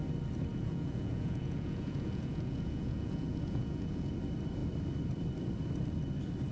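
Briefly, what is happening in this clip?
Inside an airliner cabin during takeoff and climb: the jet engines and airflow make a loud, steady roar.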